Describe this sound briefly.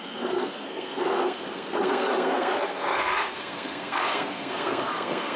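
Electric pressure washer's water jet blasting caked mud off a Jeep's rear wheel well and undercarriage: a loud, steady hiss that surges and spatters as the jet moves over different surfaces.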